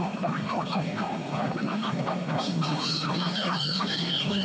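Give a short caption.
A flock of plain chachalacas and other birds calling at close range: a dense, continuous run of short, harsh, repeated calls.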